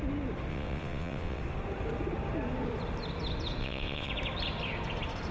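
Feral pigeons cooing in low, rolling calls, mostly in the first half. A small songbird chirps and gives a quick trill in the second half, over a steady low background noise.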